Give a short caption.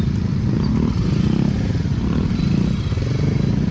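Motor scooter engine running steadily at low road speed, heard from the rider's seat, with other scooters running close alongside.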